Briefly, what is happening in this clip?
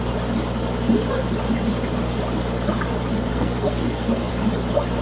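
Aquarium filter running: water trickling and bubbling continuously over a steady low hum.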